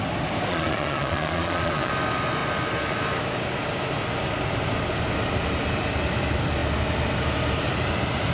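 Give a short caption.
Diesel engine of an International 7500 crane truck running steadily under load, driving the hydraulics of its National telescopic crane as the boom is worked.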